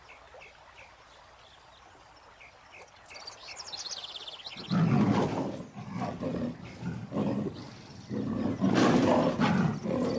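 Tiger snarling and roaring in loud, rough bursts from about halfway in as it attacks. Before that, birds chirping faintly.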